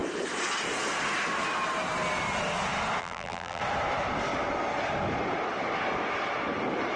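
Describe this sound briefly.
Embraer ERJ-170 jet airliner on its landing rollout.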